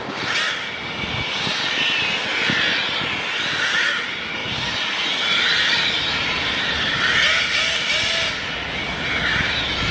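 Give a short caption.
Team Powers 10.5T brushless motor of a 1/10 RWD RC drift car whining, its pitch rising and falling over and over as the throttle is blipped through drifts, with the tyres scrubbing on asphalt.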